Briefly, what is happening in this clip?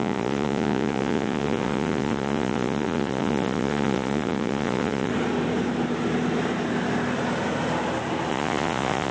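Light airplane's engine and propeller droning steadily at cruise, heard inside the cabin.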